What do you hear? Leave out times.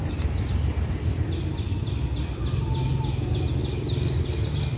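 Outdoor ambience: a low steady rumble.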